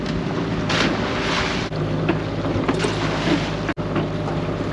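Small fishing boat's engine idling with a steady low hum, with water rushing and splashing at the side from about a second in and a couple of light knocks of gear on the boat.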